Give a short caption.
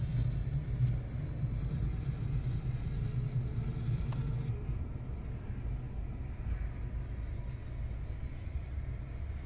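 Steady low rumble of a Skoda Yeti heard from inside the cabin, with a couple of faint clicks.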